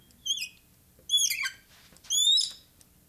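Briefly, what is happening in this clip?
Marker squeaking on the glass of a lightboard as lines are drawn: a run of short, high squeaks and chirps, some sliding up or down, with a few faint ticks between them.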